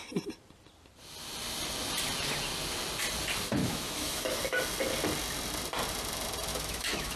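A steady rushing background noise that comes up about a second in, with scattered sharp clicks and knocks over it, like things being handled.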